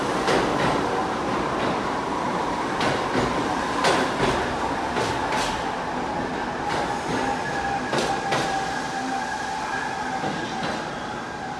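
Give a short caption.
R68 subway train running on the track, its wheels clicking rapidly over rail joints.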